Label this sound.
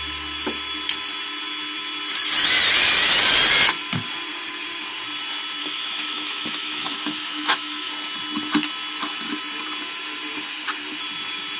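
cordless drill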